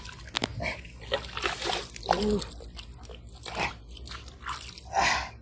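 Irregular splashing and rustling as a hooked fish thrashes at the water's surface and is hauled in on a hand line, with scattered sharp clicks and crackles.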